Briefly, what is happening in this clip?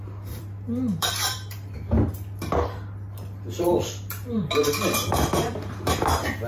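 Metal spoon and utensils clinking against a ceramic sauce bowl and knocking on a wooden chopping board: a scattered series of sharp clinks over a steady low hum.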